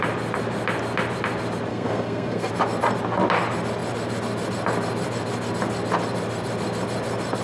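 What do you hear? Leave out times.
Pad of 0000 steel wool scrubbed back and forth over a blackened steel pliers handle, burnishing the dried finish.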